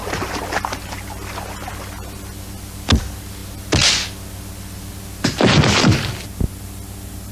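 Foley water splashes tailing off, then, after a pause, a sharp thud, a short splashing hit and a loud cluster of heavy impacts about five and a half seconds in, with a small knock after it: effects for a stormy ship scene.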